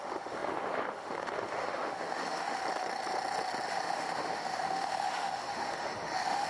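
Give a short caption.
Royal Enfield Himalayan's single-cylinder engine running steadily as the motorcycle rides along at an even speed, mixed with a steady rush of wind and road noise.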